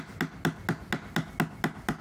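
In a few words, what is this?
hammer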